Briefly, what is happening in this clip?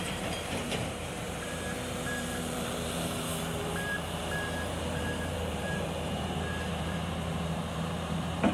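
Bobcat skid-steer loader's diesel engine running steadily, with a few sharp knocks as it works the kerbside waste.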